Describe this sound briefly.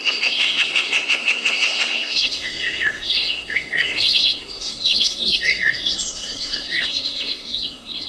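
Small songbirds chirping and singing.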